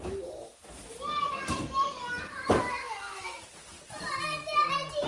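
Young children's high-pitched voices squealing and babbling in play, with two sharp knocks about one and a half and two and a half seconds in.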